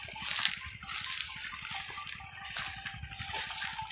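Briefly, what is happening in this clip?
Rustling and crackling of dry cut wheat straw being handled and walked through, over a steady high hiss.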